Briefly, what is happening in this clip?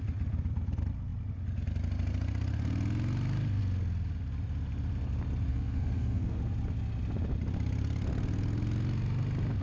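Harley-Davidson V-twin motorcycle engine accelerating.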